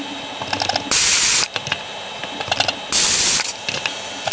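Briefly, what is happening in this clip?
Vacuum desoldering gun's pump sucking molten solder off the legs of the shorted power MOSFETs, pin after pin.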